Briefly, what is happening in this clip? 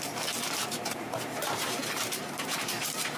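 Cardboard tea boxes and paper tea-bag sachets handled: scattered sharp taps and clicks of the packets and box.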